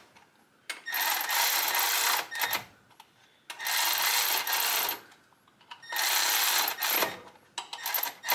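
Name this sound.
ratchet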